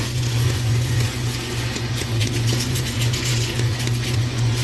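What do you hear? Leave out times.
Seasoning rub being shaken and sprinkled onto a raw bacon-wrapped roll, with crinkling of the parchment paper and scattered crackly taps.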